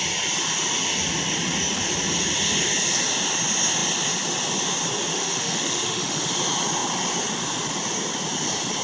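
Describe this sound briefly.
Boeing 737-800's twin CFM56-7B turbofan jet engines running at taxi power as the airliner taxis close by: a steady, loud jet whine over a rumble.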